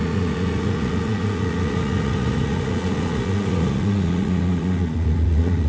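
An off-road vehicle's engine running loud and close at a steady speed, then the revs drop about three and a half seconds in and it is blipped up and down a couple of times near the end.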